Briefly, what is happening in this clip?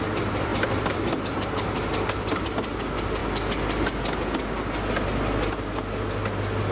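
Carriages of a 15-inch-gauge steam train rolling slowly past, with a steady run of clicks as the wheels cross the rail joints.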